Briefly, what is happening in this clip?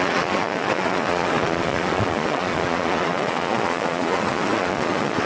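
Small waves washing onto a sandy beach, a steady surf hiss that swells and eases gently.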